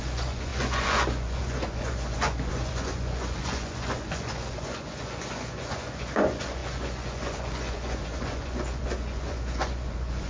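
Grooming brush working through a long-haired dog's coat: soft rubbing strokes with scattered light clicks and knocks, and one sharper click about six and a half seconds in, over a steady low hum.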